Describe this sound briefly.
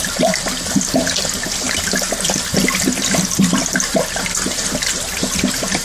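Sludge-laden flush water from a central-heating circuit gushes steadily from a hose into a toilet bowl, splashing and gurgling irregularly as it goes.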